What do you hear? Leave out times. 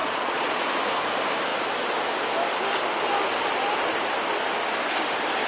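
Surf washing over a rocky shore.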